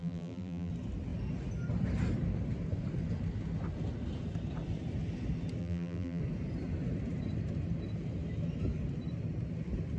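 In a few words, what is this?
freight train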